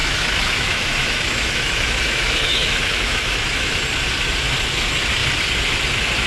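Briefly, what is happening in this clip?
Steady low rumble of outdoor traffic noise.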